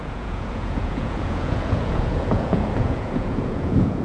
mainz-gonsenheim, weserstraße: garten - the city, the country & me: garden
cars passing over bumps
the city, the country & me: october 15, 2010